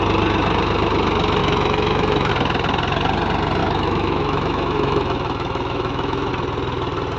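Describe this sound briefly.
Tractor diesel engine running under load as it pulls a spring-tine cultivator through ploughed soil, a steady engine note that fades as the tractor moves away.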